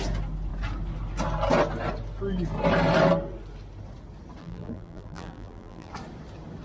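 Men's voices calling out over a low, steady engine hum, loudest between about one and three seconds in, with scattered knocks and scrapes. The hum and voices fall away about halfway through.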